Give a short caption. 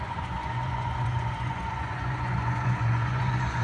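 HO scale model freight train running past on the track, led by a CN Dash 8 model diesel locomotive.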